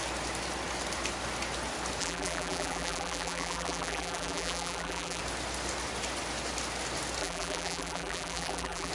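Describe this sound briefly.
Heavy rain pouring steadily onto leaves and the building, an even, unbroken hiss of drops.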